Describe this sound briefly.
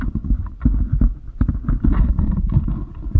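Handling noise from a camera being moved about by hand.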